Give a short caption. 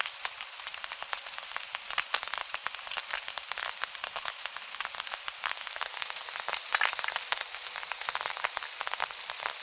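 Steady patter of raindrops on foliage: a dense, even crackle of small ticks with no rhythm.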